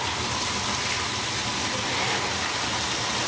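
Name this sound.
pouring liquid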